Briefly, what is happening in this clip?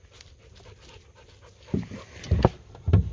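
Dog panting close by, with a few sharp knocks.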